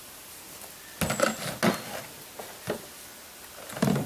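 Vintage McCulloch chainsaw being set down on a plastic cooler lid: a dull thud and clatter about a second in, then one sharp knock, and a lighter knock near the end.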